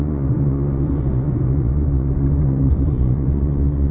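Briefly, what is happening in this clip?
Steady low rumble of engine and tyre noise inside a car cruising on an asphalt highway.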